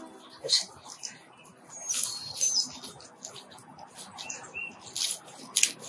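Hands working in a garden bed, rustling soil and handling drip irrigation tubing, with a few sharp clicks and taps. A bird chirps a few short calls in the background.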